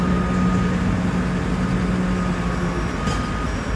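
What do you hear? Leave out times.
Construction site: heavy diesel machinery runs with a steady low drone, and a reversing alarm beeps in runs that stop and start. A few sharp knocks stand out now and then.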